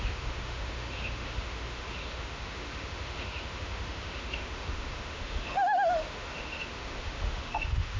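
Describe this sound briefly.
Common loon giving a short quavering tremolo call.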